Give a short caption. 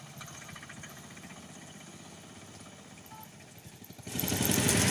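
Vehicles passing on a wet road.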